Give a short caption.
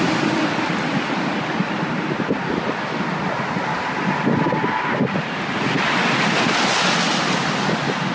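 Wind rushing over the microphone over the noise of traffic on the bridge roadway.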